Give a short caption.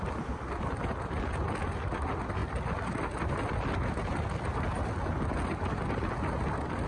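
Wind rushing and buffeting over a microphone held out of a moving passenger train, over the steady running noise of the coaches on the track.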